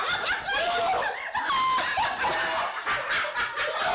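A group of young people laughing and shrieking loudly at once, many high-pitched laughs and yells overlapping without a break.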